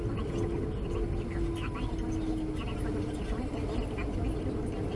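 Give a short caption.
Cabin noise of a Ryanair Boeing 737-800 taxiing.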